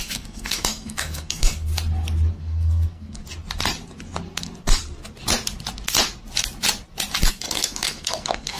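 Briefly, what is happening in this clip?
Crinkly printed wrappers being peeled and torn off ball-shaped toy lollipops, in several bursts of crackling, amid many sharp taps and clicks of fingers on the hard plastic shells.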